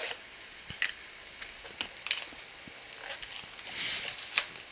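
Plastic shrink wrap being cut and peeled off a cardboard trading-card blaster box: faint crinkling rustles with scattered small clicks and taps, the crinkling heaviest near the end.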